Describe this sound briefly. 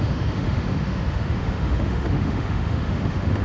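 Steady low rumble of city street noise from passing road traffic, with no distinct single event.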